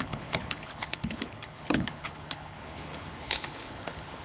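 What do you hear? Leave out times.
Siberian husky gnawing at a raw cow marrow bone on a wooden deck: irregular sharp clicks, scrapes and knocks of teeth on bone and bone on the boards, in clusters with short pauses.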